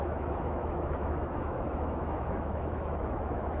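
Steady outdoor background noise with a low, even hum underneath; no club strike or other sharp sound.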